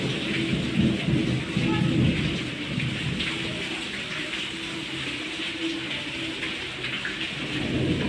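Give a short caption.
Steady rain falling and splashing into water pooled on a stone floor.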